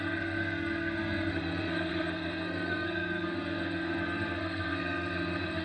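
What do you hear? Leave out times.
Multirotor drone's electric motors and propellers spinning steadily at low throttle, heard from a camera mounted on the frame: an even hum made of several constant tones that holds the same pitch throughout.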